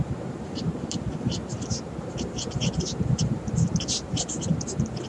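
Pen scratching across paper in short, quick strokes as words are handwritten; faint.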